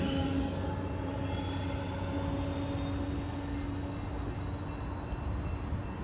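Amtrak Cascades passenger train with a trailing Siemens Charger diesel locomotive passing slowly close by, its rumble and engine hum loudest at first and then fading steadily as it moves away down the track.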